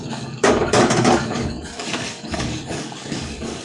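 Dry-roasted lentils poured from a metal kadai onto a steel plate: the grains rattle out, a metal spatula knocks sharply against the pan about half a second and a second in, then scrapes more softly.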